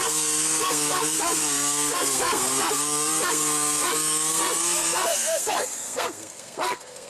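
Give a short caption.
Chainsaw running at high speed as it cuts through a log.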